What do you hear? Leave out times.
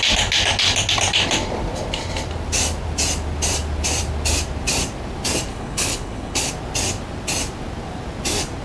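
Aerosol spray can of camouflage sand paint spraying in many quick short bursts.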